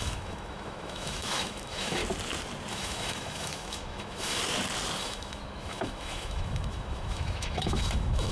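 Low rumble of wind on the microphone, with scattered rustles, knocks and clicks from hands fitting a plastic cable cover against a window frame; the sharpest knock comes near the end.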